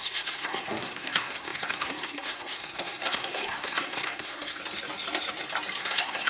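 Wire whisk beating a yogurt and spice marinade in a glass bowl: a quick, continuous run of light ticks as the wires strike the glass.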